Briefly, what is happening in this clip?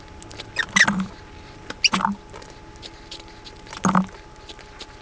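Snow crab leg shells cracked and snapped apart by hand.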